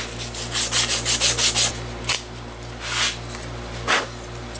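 Sandpaper rubbing new cork on a saxophone neck: quick back-and-forth strokes, about five or six a second for the first two seconds, then three slower single strokes. This is the final smoothing of the neck cork so the mouthpiece fits.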